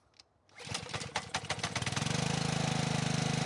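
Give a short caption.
Honda GCV190 single-cylinder four-stroke engine on a pressure washer being started.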